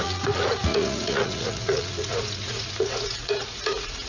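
Minced garlic sizzling in oil in a nonstick frying pan while a wooden spatula stirs it, knocking and scraping against the pan about twice a second.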